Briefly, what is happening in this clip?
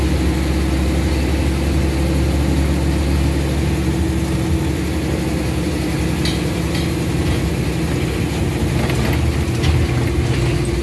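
Engine of a road vehicle running steadily under way, with road noise.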